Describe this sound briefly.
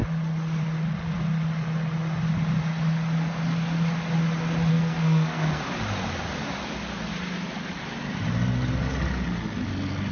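Small outboard motor on a small boat running.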